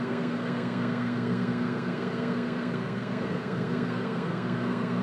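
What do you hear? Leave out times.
Inside a stationary Hitachi Rail tram: the on-board equipment hums steadily, with several steady tones over an even background noise.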